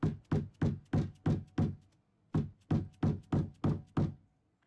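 A mallet striking a steel installation tool held on an annular ring, tapping the ring flush into a Spectra watermaker's Clark pump block. It is a steady run of sharp taps, about three a second: seven, a short pause, then six more.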